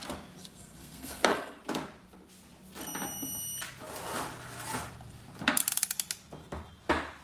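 Handling noise from multimeter test probes being moved over an amplifier's circuit board: scattered knocks and clicks, including a quick rattle of ticks past the middle, over a low steady hum. A short high beep sounds about three seconds in.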